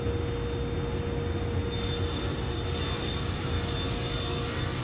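Sliding table saw running with a steady hum; about two seconds in the spinning blade starts cutting into the wooden panel, adding a high, hissing whine that holds.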